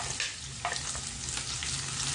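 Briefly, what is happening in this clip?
Sliced onions and green chillies sizzling in hot oil in a pan, the sizzle breaking out suddenly as they go in, with a utensil clicking and scraping against the pan as they are stirred and sautéed.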